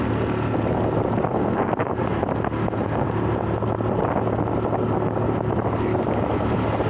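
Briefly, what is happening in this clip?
Outboard motor running steadily at speed on a small open motorboat, with wind buffeting the microphone and water rushing along the hull through choppy waves.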